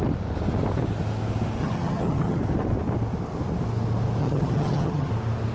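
Wind buffeting the microphone at highway speed over the steady drone of a vehicle engine and road noise, the engine hum a little stronger in the second half.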